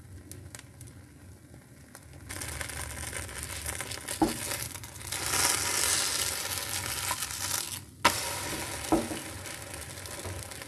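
Semolina-and-potato batter pancake frying in a little oil in a nonstick pan, sizzling, while a silicone spatula scrapes under it and turns it over. The sizzle is faint at first and gets much louder about two and a half seconds in, with a few soft knocks of the spatula against the pan.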